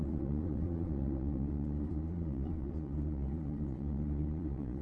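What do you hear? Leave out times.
Cabin noise of a Boeing 737-800 taxiing: the steady low rumble of its CFM56-7B engines at taxi power, heard from inside the cabin.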